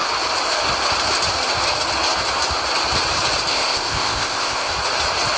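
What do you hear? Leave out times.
Strong wind from a whirlwind blowing steadily, with irregular gusts buffeting the microphone.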